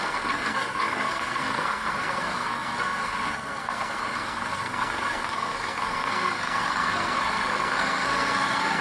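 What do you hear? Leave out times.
Fox go-kart's small engine running steadily under the driver as the kart is driven along a rough dirt trail, with the metal frame rattling over the bumps.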